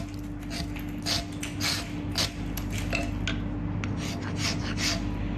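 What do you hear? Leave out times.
Hand chisels, a flat chisel and a V-tool, cutting into a block of ice. Repeated sharp scraping, chipping strokes come at an uneven pace, a dozen or more, over a steady low hum.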